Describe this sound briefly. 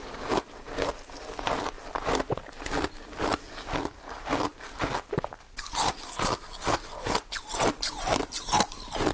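Close-miked crunching and chewing of a block of frozen slushy ice: a continuous run of rapid, crisp crunches as it is bitten and chewed.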